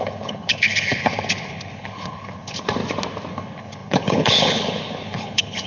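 Tennis rally on a hard court: sharp racquet-on-ball hits and ball bounces a second or two apart.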